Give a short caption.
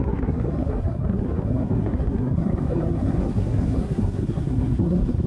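Strong wind buffeting the microphone, heard as a loud, steady low rumble.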